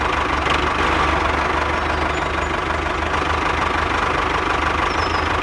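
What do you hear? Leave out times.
Small motor of a miniature model tractor running steadily as it drives its paddle wheels through wet mud.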